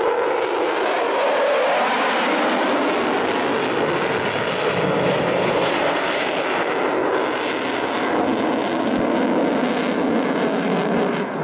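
Eurofighter Typhoon's two EJ200 turbofan engines at full power, with the afterburner lit as the jet climbs away: a steady, loud jet noise with no pauses.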